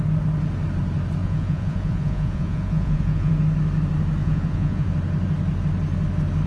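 A loaded truck's engine running steadily as the truck crawls along at low speed, heard from inside the cab as an even low drone.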